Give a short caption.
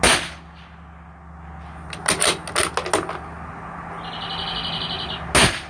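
A .22 LR bolt-action rifle firing subsonic RWS Target Rifle match ammunition.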